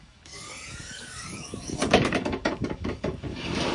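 A boat's in-floor storage hatch being opened: a high wavering squeal, then a run of sharp clicks and knocks as the lid is unlatched and lifted, then a rushing noise near the end.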